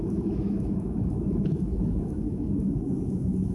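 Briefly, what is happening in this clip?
Nissan Fuga 350GT's 3.5-litre V6 running through a one-off quad-outlet aftermarket exhaust at steady cruise, heard from inside the cabin with tyre and road rumble.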